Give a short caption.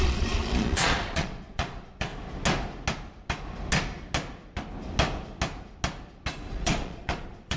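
5cwt Massey pneumatic power hammer striking hot 4140 steel held on its dies, drawing out an anchor-bolt shank.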